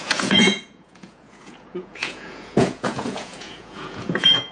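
Hands rummaging in a cardboard box: cardboard and packaging rustle and knock, with a bright clink of glass about half a second in and another near the end, and a dull knock in the middle.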